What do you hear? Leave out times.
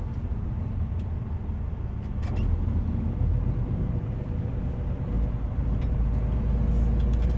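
DAF CF 450 truck's diesel engine and road noise heard from inside the cab while driving, a low drone that swells and eases several times as the truck speeds up and slows. Scattered light clicks and rattles sound over it.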